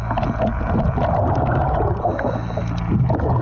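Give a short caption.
A scraper working algae off a boat's slotted through-hull intake cover underwater: repeated scraping and clicking strokes over a steady low rumble of water.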